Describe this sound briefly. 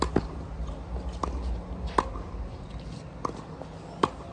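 Tennis rally on a hard court.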